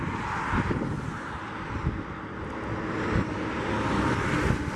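Jet engines of a Boeing 737 on landing approach, a broad rushing sound that grows louder toward the end, with gusty wind buffeting the microphone.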